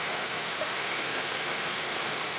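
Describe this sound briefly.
Wood-Mizer LT15 bandsaw mill sawing a board off a white oak log, with the band blade's steady high hiss over the mill's gasoline engine working under load.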